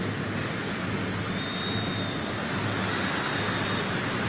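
Steady crowd noise from a packed football stadium, the fans' massed voices blending into an even, continuous din.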